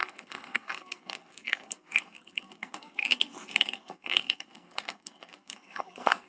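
Crunching and chewing of hard slate bars close to the microphone: dense, irregular, sharp crackles as the pieces are bitten and ground between the teeth.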